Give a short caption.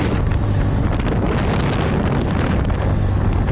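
Motorcycle engine running steadily at cruising speed, with loud wind buffeting the microphone.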